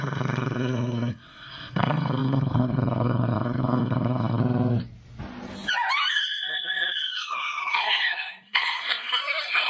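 A Chihuahua growling low, one growl breaking off about one and a half seconds in and a second lasting about three seconds. Then a husky howls in two long wavering calls, the first rising then falling in pitch, the second lower.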